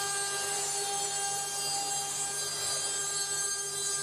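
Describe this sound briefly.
CNC wood-carving router running steadily and cutting wood, a continuous machine whine over a hiss of cutting.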